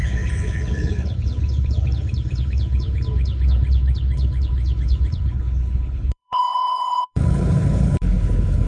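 A steady low rumble with a fast run of high chirps, about five a second, is cut off by a loud pure beep lasting under a second about six and a half seconds in. After it comes the steady road rumble of a moving car heard from inside the cabin.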